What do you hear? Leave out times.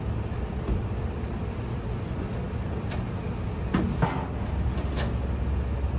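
M1 Abrams tanks' gas-turbine engines idling as a steady low rumble.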